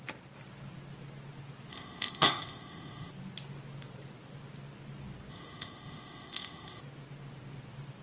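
A plastic mayonnaise squeeze bottle is handled and squeezed onto lasagna sheets, giving a few faint clicks and taps, with one sharper click about two seconds in. A steady low hum runs underneath.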